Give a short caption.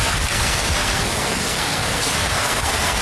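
Sea waves washing onto the beach, with wind buffeting the microphone as a low rumble.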